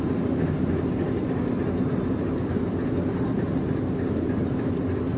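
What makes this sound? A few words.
train horn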